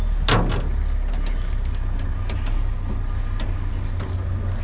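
Vehicle engine running with a steady low rumble. A single sharp crack sounds about half a second in, with a few faint ticks after it.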